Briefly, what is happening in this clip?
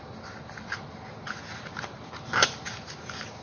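Unboxing handling noise: a cardboard box and its black insert handled by hand, giving scattered clicks and taps and a few brief rustles.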